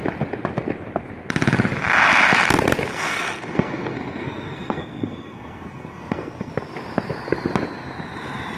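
Aerial fireworks going off: scattered bangs and pops, with a dense stretch of crackling about one to three seconds in and a loud bang in the middle of it. The pops then thin out.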